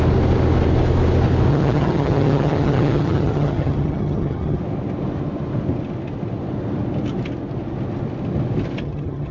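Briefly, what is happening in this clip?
Peterbilt 362 cabover semi-truck cruising on the highway: steady diesel engine drone and road noise from the cab.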